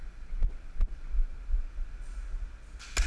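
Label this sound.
airsoft pistol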